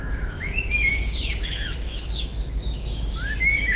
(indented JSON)
{
  "title": "Chemin des cris, Chindrieux, France - Merle",
  "date": "2021-03-25 16:30:00",
  "description": "Un beau chant de merle local.",
  "latitude": "45.82",
  "longitude": "5.84",
  "altitude": "239",
  "timezone": "Europe/Paris"
}